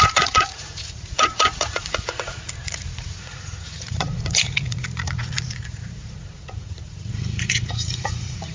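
A metal frying pan is handled and knocked on a rock, giving several sharp clinks with a brief ring in the first two seconds. About four and a half seconds in, a single sharp crack comes as an egg is broken on the pan.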